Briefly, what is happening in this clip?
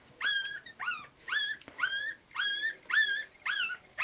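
Newborn Chinese Crested puppy whimpering as it is bottle-fed.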